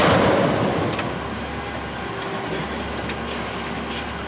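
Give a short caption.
Amrep ADR recycling truck running with its hydraulics working as the raised hopper lowers.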